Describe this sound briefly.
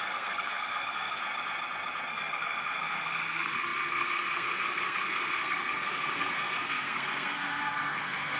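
Radio-controlled Bruder Liebherr wheel loader running.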